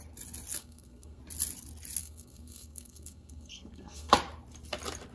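Tangled costume jewelry being pulled apart by hand: faint clinks and rustles of metal chains and pieces, with one sharper click late on.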